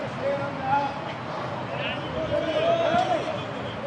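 Ballpark ambience: faint, scattered voices from a sparse crowd and players, with no close voice.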